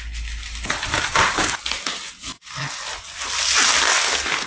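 Bubble-wrap packaging crinkling and rustling as it is pulled open by hand. There is a brief break about halfway, and it is loudest near the end.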